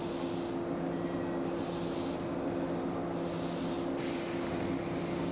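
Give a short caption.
Stationary JR West 113-series electric train idling at a platform: a steady hum of several pitches from its on-board auxiliary equipment.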